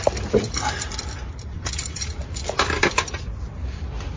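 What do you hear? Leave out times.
Irregular clinks, knocks and scrapes of hands working on metal and rubber parts under a van.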